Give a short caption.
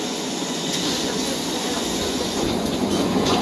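Hankai Tramway streetcar running along its tracks, heard from on board as a steady low rumble.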